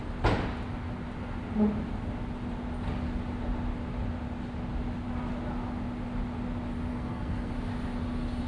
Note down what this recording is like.
An der U- Bahnhaltestelle Essen Rathaus. Einfahrt und Abfahrt eines Zuges. Projekt - Stadtklang//: Hörorte - topographic field recordings and social ambiences